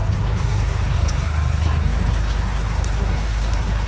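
A thin stream of fluid draining from the underside of a car and splashing into a plastic tub, with a steady low rumble underneath.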